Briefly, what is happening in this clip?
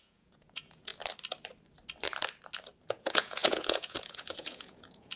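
Clear plastic packaging crinkling as hands handle and open a passport-size Traveler's Notebook refill sleeve.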